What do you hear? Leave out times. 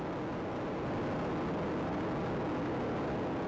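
Space Shuttle Atlantis's two solid rocket boosters and three main engines burning during ascent.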